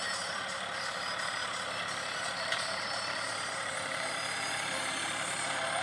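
Tractor engine running steadily under load while ploughing a field.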